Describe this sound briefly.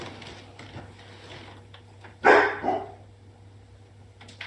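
A puppy barking.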